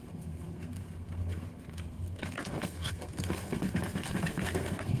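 Plastic flower pot being shaken and rocked by hand to settle the loose potting mix around an adenium's roots. Quiet at first, then from about halfway a run of irregular scratchy crackles and small knocks.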